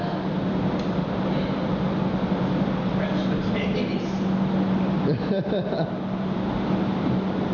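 Steady low hum under indistinct background voices, with a few short voice sounds about five seconds in.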